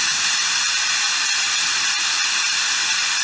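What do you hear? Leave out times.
Acetone-enriched oxyhydrogen (HHO) micro torch flame burning with a steady, even hiss, with thin high steady tones running under it.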